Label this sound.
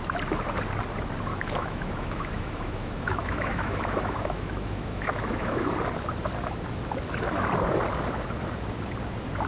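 kayak paddle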